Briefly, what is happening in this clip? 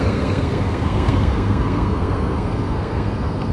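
Road traffic.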